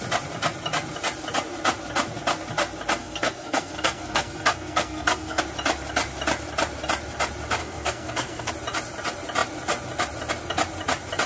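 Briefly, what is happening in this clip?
Chaff cutter's flywheel blades chopping straw as it is fed in.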